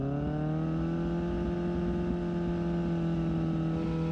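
Kawasaki Z motorcycle engine breathing through an SC Project exhaust, revved up over the first second and then held at a steady speed for a static sound-level test, at the test's target of 4,700 rpm. The revs drop away right at the end.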